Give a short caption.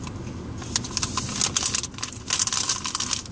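Whole-grain corn tortilla chips being chewed close to the microphone.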